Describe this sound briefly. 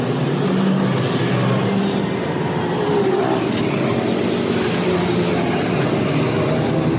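Motor vehicle engines running.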